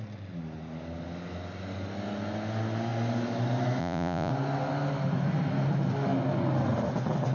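2010 Toyota Corolla with an HKS aftermarket exhaust driving up, its engine note steady and growing louder as the car approaches.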